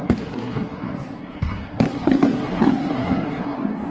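Fireworks display: shells bursting with a sharp bang near the start, another about two seconds in followed by a quick run of smaller bangs, over a continuous low rumble and crackle of further bursts.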